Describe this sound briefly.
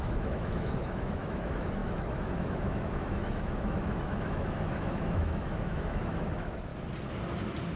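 Steady engine and road noise inside the cabin of a moving intercity coach.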